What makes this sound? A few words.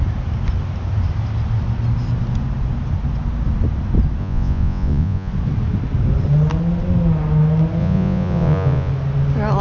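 voices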